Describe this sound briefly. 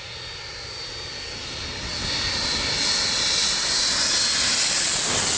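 Twin-engine jet airliner on landing approach, flying in low and passing overhead.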